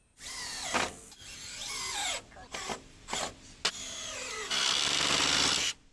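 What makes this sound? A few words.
drill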